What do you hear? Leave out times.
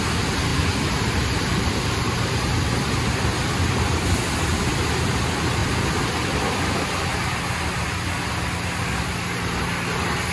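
Mark VII SoftTouch XT in-bay automatic car wash running: spinning soft-touch brushes scrubbing the car under spraying water, a steady rushing noise with a low machine hum.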